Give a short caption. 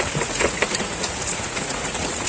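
Steady rain falling on the lake's surface, an even patter, with scattered light clicks and taps over it.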